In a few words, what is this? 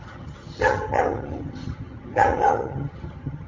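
dog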